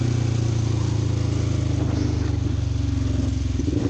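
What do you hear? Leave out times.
Quad bike (ATV) engine running under way.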